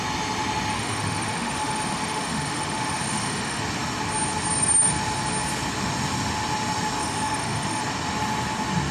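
Street traffic on a wet road: buses and cars moving through a junction under a steady background hum, with a brief high squeal about halfway through.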